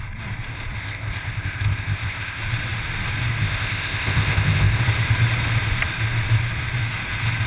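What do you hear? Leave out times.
Wind buffeting the microphone and mountain-bike tyres rolling over loose volcanic gravel during a fast downhill run.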